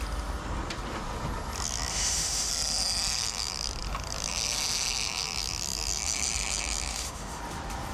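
Big-game trolling reel's clicker buzzing as a fish pulls line off the spool, for about five seconds with a short break in the middle: a fish has taken the bait and is running. A steady low rumble of the boat's engine runs underneath.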